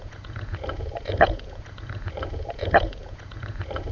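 Rhythmic strokes through water, one about every second and a half, over a low steady rumble.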